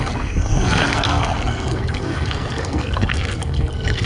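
Water splashing and lapping at the side of a boat where a hooked tautog is held at the surface on the line. A faint steady hum runs underneath.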